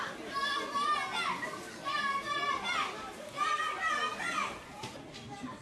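High-pitched voices shouting and cheering in long drawn-out calls, about four in a row, each falling in pitch at its end.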